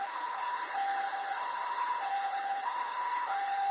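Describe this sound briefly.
Japanese ambulance siren sounding its two-tone hi-lo call, a higher and a lower tone taking turns at a steady pace and slowly growing louder, over a steady background hiss.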